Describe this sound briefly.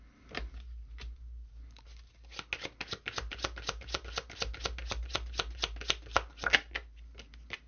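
A tarot deck being shuffled by hand: rapid, continuous clicking and flicking of cards in two long spells.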